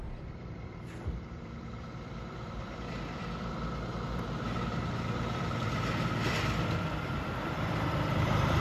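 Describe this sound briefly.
Unladen log trucks driving past one after another, their diesel engines and tyres swelling and fading with each pass.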